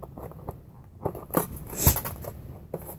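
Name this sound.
scissors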